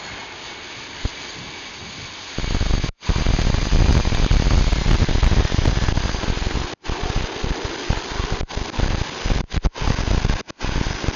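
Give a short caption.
Four-engine Airbus A340 jet landing.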